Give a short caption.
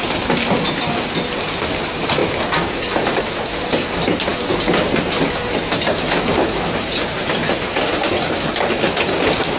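Large hailstones pelting down in a hailstorm: a dense, irregular clatter of many impacts over a steady rushing noise.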